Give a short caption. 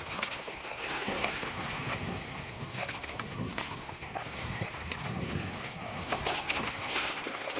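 Shallow seawater sloshing and splashing around feet wading over a rocky bottom, with a few sharp taps.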